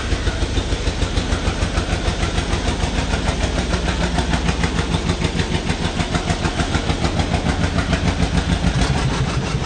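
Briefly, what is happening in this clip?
1949 John Deere B two-cylinder tractor engine running roughly on only one cylinder after its rebuild, a steady beat of firing pulses with a lot of vibration.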